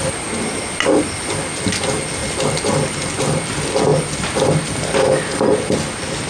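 Stone roller grinding wet spice paste on a flat grinding stone (ammikkallu): repeated rough rolling and scraping strokes of stone on stone, with one sharp knock about half a second in.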